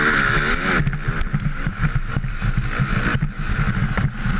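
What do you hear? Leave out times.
Motocross bike engine at racing speed, its pitch rising and falling several times as the throttle opens and closes through the turns and straights, heard close from a helmet-mounted camera. The sound is choppy, with many short breaks and jolts.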